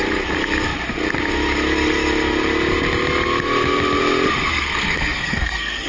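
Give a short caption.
Go-kart engine heard from onboard, climbing in pitch as it accelerates along each straight and dropping away when the throttle is lifted for the corners, several times over.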